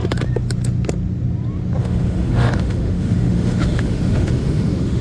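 Clear plastic snack tray being handled and opened: a quick cluster of sharp plastic clicks and crackles about half a second in, a short rustle about two and a half seconds in and a few more clicks later, over a steady low rumble.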